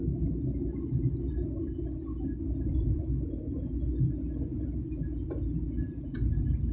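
Low, steady rumble of a car driving slowly along a street, its engine and tyre noise heard from inside the vehicle.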